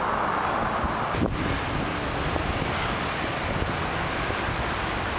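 Wind buffeting a helmet-mounted camera's microphone as a bicycle rides along a road, mixed with steady road traffic noise. There is a single short bump just under one and a half seconds in.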